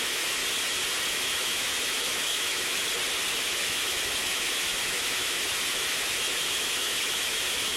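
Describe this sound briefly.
Racing go-kart's small engine running at speed with wind rush, picked up by the onboard camera so loud that it is overloaded. It comes through as a harsh, distorted, steady hiss-like drone with no clear changes.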